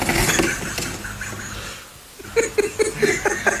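A noisy clatter that fades over the first second or so, then a person laughing in a quick run of short, rhythmic bursts in the second half.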